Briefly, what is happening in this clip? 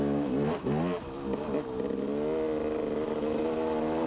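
Dirt bike engine under way, its pitch rising and falling continually as the throttle is opened and rolled off, with a few short drops where the throttle closes.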